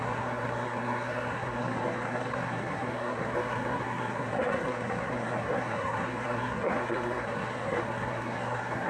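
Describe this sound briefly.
Steady hiss of a brass gas torch's flame burning on its fuel cylinder.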